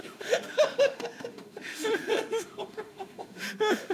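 Men laughing and chuckling in short bursts, with the loudest burst a little under a second in.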